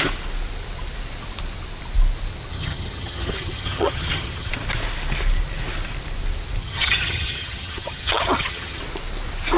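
Steady high-pitched insect chorus, with a few short sharp clicks and swishes scattered through it, the loudest about two thirds of the way in.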